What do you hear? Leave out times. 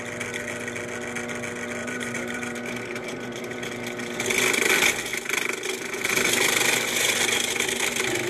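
Benchtop drill press running with a steady motor hum, its bit boring into a wooden seat in several louder, rougher bouts.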